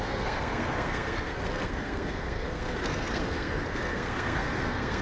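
Italika DS 150 motor scooter under way: a steady, loud rush of wind and riding noise with the scooter's engine running.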